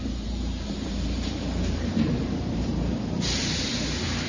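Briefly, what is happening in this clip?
Stockholm metro train noise: a steady low rumble.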